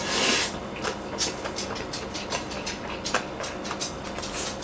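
A person slurping in a mouthful of jjapaguri black bean noodles from chopsticks, then chewing with many small wet clicks and smacks close to the microphone.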